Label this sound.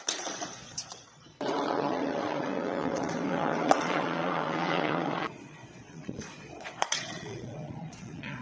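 cricket ball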